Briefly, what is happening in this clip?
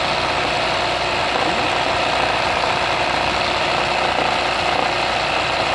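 Sewing machine running steadily at speed, its needle stitching rapidly as a floral embroidery fill is worked free-hand, with an even, fast mechanical rattle.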